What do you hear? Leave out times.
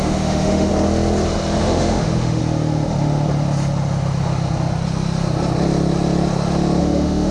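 KTM motorcycle engine running under way, its revs climbing in several rising sweeps and dropping back at each gear change. Wind noise runs underneath.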